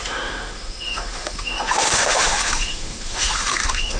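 A hooked red drum (redfish) splashing and thrashing at the surface beside a kayak, with the loudest splashing about two seconds in. The fish is still 'green', still lively and fighting near the net.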